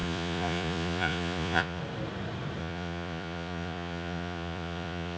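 Chicken and vegetables sizzling in a frying pan, with a few sharp clicks of a spatula stirring and scraping the pan in the first two seconds. The sizzle goes on steadily, duller, after that.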